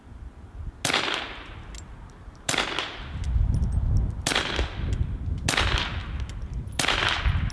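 Integrally suppressed Ruger MK II .22 LR semi-automatic pistol fired five times at a slow, even pace, about one shot every one and a half seconds. Each shot is a sharp crack that trails off in an echo, with lighter ticks after some of them.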